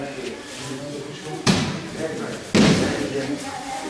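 Two thuds about a second apart, the second louder: aikido practitioners being thrown or taken down onto the dojo mat.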